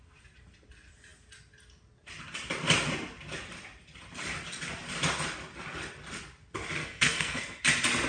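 Clattering and rustling of small hard objects being handled close to the microphone, starting suddenly about two seconds in and going on in uneven bursts with sharp knocks.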